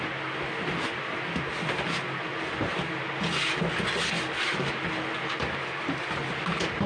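Marshmallow fondant being kneaded by hand on a stainless-steel table: irregular soft knocks and squishing rubs as the dough is pushed and turned, busiest around the middle, over a low steady hum.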